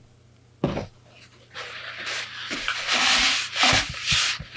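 Blue paper shop towel rubbing over a sanded PVC pipe, wiping the abraded surface clean: a hissing rub that starts about two seconds in and grows louder, with a stronger stroke near the end. A single knock comes a little before a second in.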